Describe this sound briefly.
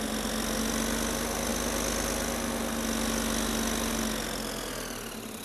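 Paramotor trike engine and propeller running as the trike taxis on the ground.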